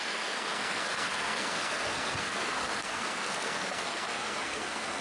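Small mountain stream running steadily as it flows into a pond: an even wash of water noise.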